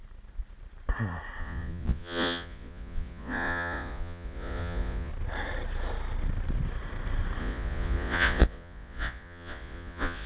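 Wind rumbling and buffeting on the microphone, with scattered faint whirring and a few sharp clicks.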